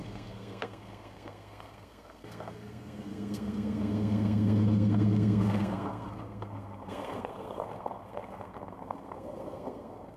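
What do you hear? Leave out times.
Engine of a lifted Chevrolet Silverado Z71 pickup running at low speed as the truck rolls past on gravel.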